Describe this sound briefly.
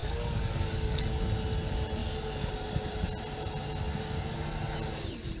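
WaveRunner personal watercraft running at speed over choppy water: a steady engine and jet-pump whine over the rush of spray and wind.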